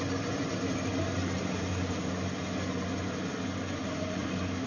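Kubota rice combine harvester's diesel engine running steadily as the machine harvests the paddy, a constant engine drone.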